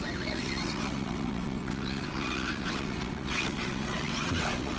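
Mini radio-controlled race cars running on the track over a steady low hum, with a single knock about four and a half seconds in.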